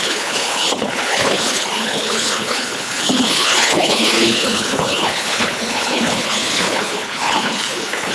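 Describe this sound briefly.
Radio-controlled monster trucks racing on a concrete floor: a busy mix of motor and gear whine that rises and falls in pitch, with the scrub and knocking of big rubber tyres and chassis over the track. It starts abruptly.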